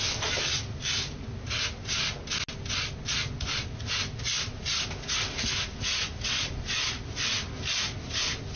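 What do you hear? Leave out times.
A bristle hairbrush scrubbed back and forth over short, shampoo-lathered wet hair.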